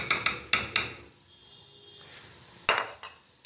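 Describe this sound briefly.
A spoon knocking and scraping against a plate, a quick run of sharp taps, as fried nuts and raisins are pushed off into a pot of rice.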